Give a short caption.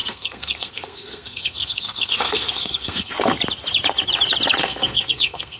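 A group of chicks peeping rapidly and almost without pause, with short bursts of wing flapping and scuffling among them.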